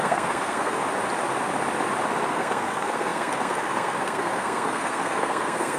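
Steady, even hiss of background noise with no speech, unchanging throughout.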